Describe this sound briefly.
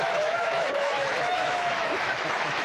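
Studio audience applauding and laughing, a steady wash of clapping with a few voices rising above it.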